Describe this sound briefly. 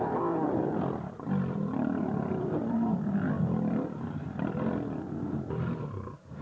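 Lions fighting at close quarters, snarling and growling almost without a break.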